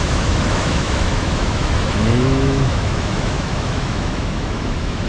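Surf from a rough sea washing onto the beach, with wind rumbling on the microphone. A short hum from a voice about halfway through.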